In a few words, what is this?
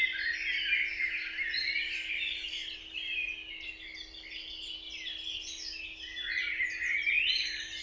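bird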